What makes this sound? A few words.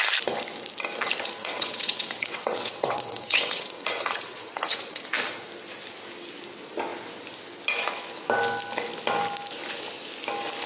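frying food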